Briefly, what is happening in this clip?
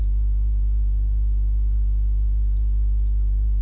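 Steady electrical mains hum, low and constant at about 50 Hz with its overtones, from the recording chain, with a few faint clicks scattered through it.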